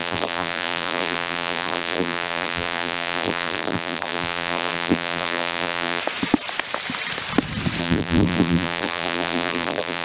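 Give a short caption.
Heavy rain falling on forest foliage, with many close drops striking.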